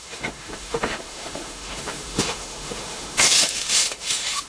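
Bacon-wrapped sausages sizzling on a pizza stone in a charcoal kettle grill, with small scattered pops. About three and a half seconds in, a louder rustling scrape as grill tongs take hold of them on their baking paper.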